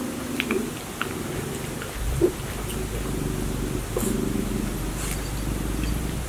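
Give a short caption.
Domestic cat purring close to the microphone in long rhythmic stretches.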